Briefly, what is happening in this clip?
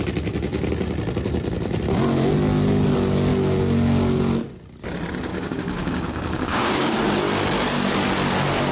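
Nitro Funny Car engines, supercharged Hemi V8s burning nitromethane, revving and running loudly at the starting line.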